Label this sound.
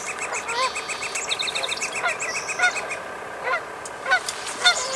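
goose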